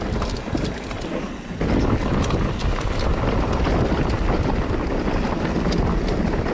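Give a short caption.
Mountain bike rolling down a dirt trail: tyre noise on the ground and a constant clatter of knocks and rattles from the bike, with wind on the microphone.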